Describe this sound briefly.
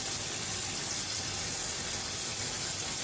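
Bathroom sink tap running steadily while warm water is splashed onto the face by hand.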